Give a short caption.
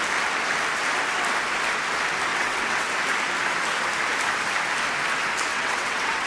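A large concert-hall audience applauding.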